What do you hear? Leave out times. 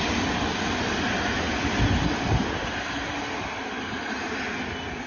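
Intercity passenger train hauled by an EU07 electric locomotive passing, a steady rush of wheel and rail noise.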